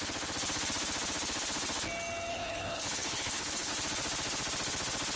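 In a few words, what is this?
machine gun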